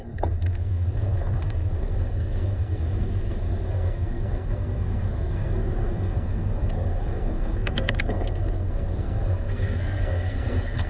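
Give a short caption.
Steady low rumble of wind and road vibration on a bicycle's handlebar-mounted camera while riding along a paved path.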